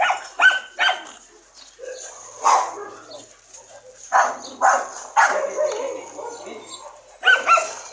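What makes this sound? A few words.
dog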